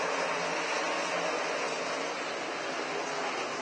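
Winged dirt-track sprint cars' V8 engines running hard at racing speed as the field races, a steady, dense engine noise with no single car passing out of it.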